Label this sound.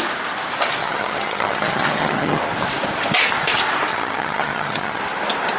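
handling noise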